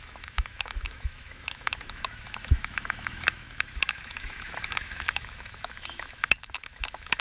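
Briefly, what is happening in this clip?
Steady rain, with many irregular sharp raindrop ticks striking close to the microphone on the camera, over a low rumble of traffic on the wet road.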